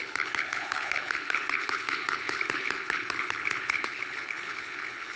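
One person clapping close to a microphone, about five sharp claps a second for some four seconds, over the steady applause of a large seated audience that carries on after the close claps stop.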